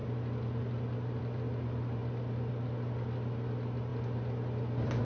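Steady low mechanical hum, like a room fan or motor, with a sharp snap about five seconds in: an elastic hair tie breaking as it is wrapped around a bun.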